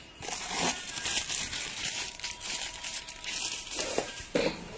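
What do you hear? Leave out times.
Clear plastic packaging film crinkling and rustling in irregular bursts as hands unwrap packed parts.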